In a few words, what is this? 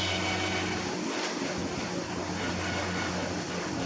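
tractor engine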